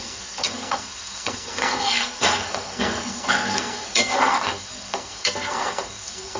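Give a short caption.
Besan-coated peanut pakoras deep-frying gently in oil in a kadhai over a low flame, with a steady sizzle that swells as they are stirred.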